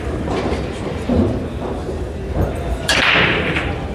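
A loud, sharp clack of pool balls about three seconds in, ringing on briefly, over the low hum and murmur of a large hall.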